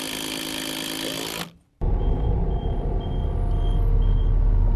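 Kubota skid loader working its boom attachment: for the first couple of seconds the engine and hydraulics run loud and hard. After a short break a low engine rumble carries on, with five short, evenly spaced high beeps of a warning alarm.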